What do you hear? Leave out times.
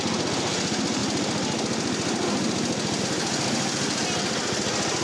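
Miniature 7½-inch gauge train running, its riding cars giving a steady, rapid rattle on the track.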